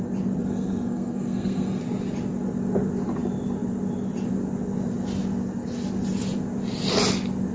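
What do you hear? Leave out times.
Steady low background hum.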